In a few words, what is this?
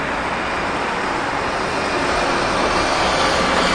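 road traffic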